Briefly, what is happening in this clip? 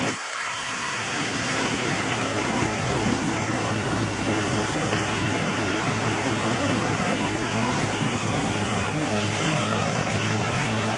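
A belt-driven threshing machine running with its steady mechanical rattle, over the steady running of an Allis-Chalmers WC tractor engine working the belt.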